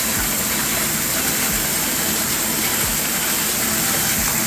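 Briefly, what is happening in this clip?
Whirlpool jetted bathtub running: the jet pump's steady hum under the churning, bubbling water.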